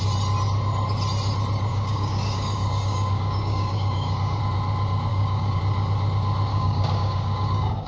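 Steady, loud low machinery drone and hum in a ferry's enclosed vehicle deck. It drops away sharply about seven and a half seconds in.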